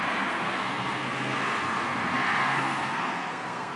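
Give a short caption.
Traffic on a wet road.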